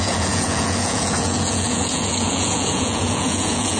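Low-lying fog machine running: a steady low mechanical hum with an even hiss as it pushes fog out through its hose.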